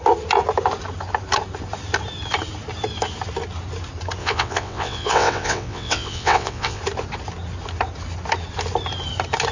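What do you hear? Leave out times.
Irregular clicks, taps and rustles of plastic wire connectors, cables and a small plastic balancer box being pushed and tucked into an e-bike's metal battery housing by hand.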